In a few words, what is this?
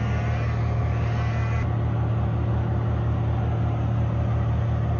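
wood chipper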